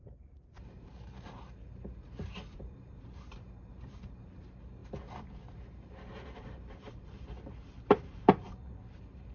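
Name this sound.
hydraulic cylinder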